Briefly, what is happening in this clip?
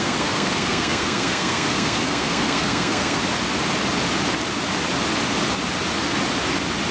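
Waterfall rushing steadily, a wide curtain of water crashing onto rocks.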